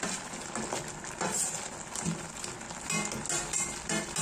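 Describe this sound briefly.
Green chillies, tomatoes and garlic sizzling in oil in a wok while a spatula mashes and stirs them.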